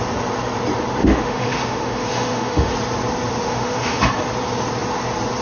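Metal cookware clanking three times, the loudest knock about a second in, as pans and pots are handled on a stovetop, over a steady hiss and faint hum.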